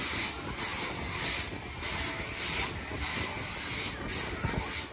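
Tagada bowl ride's pneumatic rams hissing in rapid, regular pulses, a little under two a second, as the spinning bowl is bounced, over a steady low rumble.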